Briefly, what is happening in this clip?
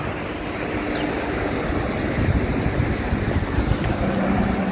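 Street traffic: cars driving past on a town main street, a low engine and tyre noise rising and fading, with wind buffeting the microphone.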